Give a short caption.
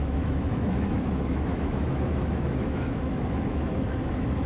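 Freight train of autorack cars rolling across a steel railway bridge overhead: a steady, loud rumble and rattle of wheels and cars on the bridge.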